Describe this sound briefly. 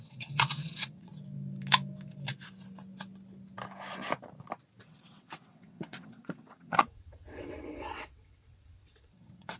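Paper and cardboard packaging being handled: papers rustling and tearing, with many light taps and knocks as boxes and booklets are opened and set down. A low steady hum runs underneath.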